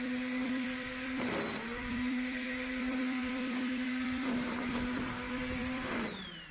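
Black & Decker GrassHog 800 W corded electric string trimmer running with a steady high whine, its pitch sagging briefly about one and a half seconds in. Near the end it is switched off and winds down with a falling whine.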